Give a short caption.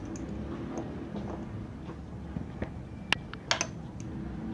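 Small clicks and light scraping as the oil filler cap is screwed back into a Suzuki Satria FU's clutch cover after the engine has been refilled with fresh oil.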